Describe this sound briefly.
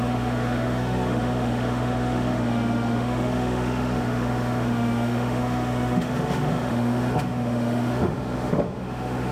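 Kubota compact tractor's diesel engine running steadily at a constant speed while it works the loader.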